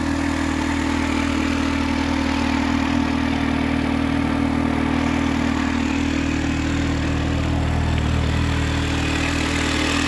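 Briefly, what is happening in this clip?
Kawasaki Z H2's supercharged inline-four engine revved in about five quick throttle blips, each with a whistle rising and falling.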